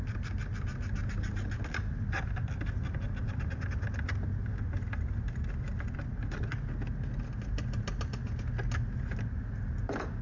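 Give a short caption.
Metal tools clicking and clinking on a car battery's terminals and hold-down as the battery is disconnected and unbolted.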